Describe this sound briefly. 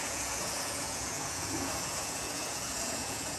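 Model InterCity 125 train running round an oval of model track, a steady mechanical running noise with a hiss.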